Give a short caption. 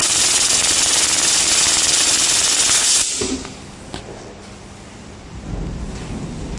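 Richpeace industrial tape binding sewing machine stitching binding tape onto the edge of a quilted pad, running steadily at high speed with a very fast, even needle rhythm.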